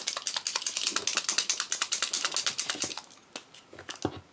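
A paint marker being shaken, its mixing ball rattling in quick clicks, about ten a second, for some three seconds; then a few scattered single clicks.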